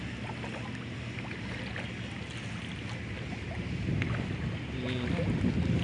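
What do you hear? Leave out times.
Wind buffeting the microphone over open water, with water lapping against a small wooden boat.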